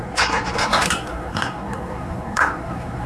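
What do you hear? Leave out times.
Metal canning lids being set onto glass mason jar rims and metal screw bands being threaded on, making small clinks and clicks of metal on glass.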